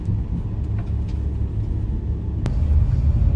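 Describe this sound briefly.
Passenger train running at speed, heard from inside the carriage.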